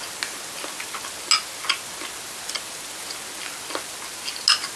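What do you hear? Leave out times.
Chopsticks clicking against a ceramic rice bowl while eating from it: scattered light, irregular clicks.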